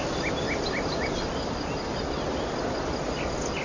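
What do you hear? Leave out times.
Open-field ambience: a steady rush of wind with scattered short bird chirps and a faint continuous high trill.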